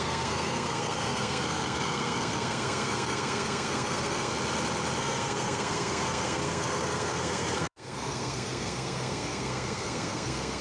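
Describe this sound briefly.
A high-power Japanese-made engine running steadily, driving the pumps that jet water into a sand barge's hold and suck the sand slurry out.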